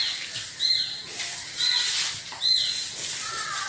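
A bird chirping: four short, high calls, each falling in pitch, coming about once a second.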